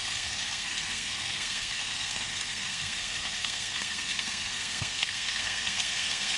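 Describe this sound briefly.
Lamb chops sizzling and crackling as they are laid into hot olive oil in a nonstick frying pan.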